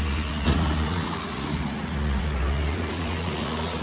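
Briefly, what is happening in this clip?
Ride-on floor scrubber running as it drives down a store aisle: a steady motor and vacuum hum that grows louder.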